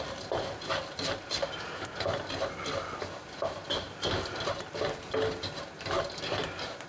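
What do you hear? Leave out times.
Wooden spatula stirring and scraping chopped almonds, raisins and melting sugar around a nonstick pan, in quick, irregular strokes with frequent scrapes and clicks.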